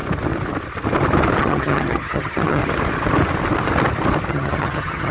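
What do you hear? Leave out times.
Road traffic noise.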